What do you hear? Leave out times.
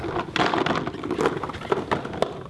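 Plastic play-food pieces clattering and knocking as they are picked up off a wooden ledge and dropped into a plastic shopping basket, in quick runs of clicks and knocks.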